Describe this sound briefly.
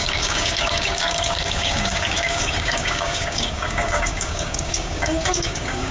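Ripe palmyra palm pulp squeezed by hand through a cloth, its juice trickling and dripping into a steel bowl in many small, irregular drips. The sound is faint.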